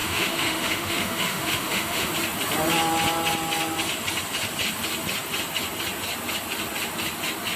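Gravity-feed paint spray gun spraying silver base coat: a steady loud hiss of compressed air and atomised paint.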